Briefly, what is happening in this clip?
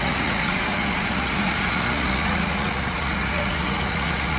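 Remote-controlled stump grinder's engine running steadily at working speed as its cutting wheel grinds down a tree stump, a constant hum under a rough, even grinding noise.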